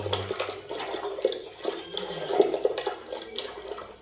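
Wet squelching and squishing of raw mutton pieces being worked through a wet marinade, a dense run of small irregular sloppy clicks.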